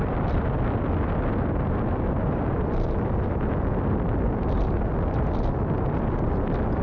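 Steady wind noise rushing over the microphone of a camera moving through open air, a dense even rumble with no let-up.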